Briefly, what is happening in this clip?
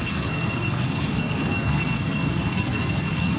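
Steady low background rumble with a constant thin high-pitched whine over it, unchanging throughout.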